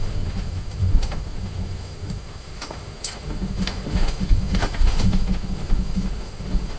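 Wind buffeting an insulated ice-fishing tent: a low rumble that swells and fades in gusts, with scattered sharp clicks and ticks.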